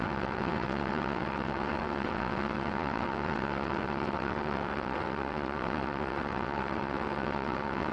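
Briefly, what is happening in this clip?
Single-engine light aircraft's piston engine and propeller running steadily at cruise power, heard from inside the cockpit as a constant, even drone.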